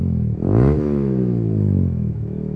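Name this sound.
motorcycle exhaust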